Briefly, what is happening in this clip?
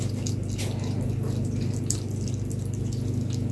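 Kittens eating wet cat food from plastic bowls.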